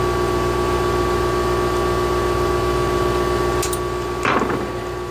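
Steady machine hum, like a fan or motor running in a small workshop. About four seconds in, a small cutter clicks at a wire, followed by a short rustle of handling, and the hum drops a little after it.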